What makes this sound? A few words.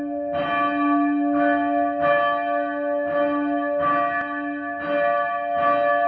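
church bell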